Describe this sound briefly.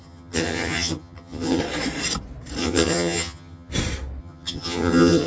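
Leftover paint being scraped off the surface of a laser-engraved white ceramic tile.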